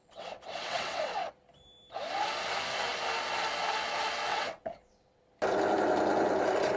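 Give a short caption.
Cordless drill running in three bursts, drilling holes through a ram's horn knife-handle scale.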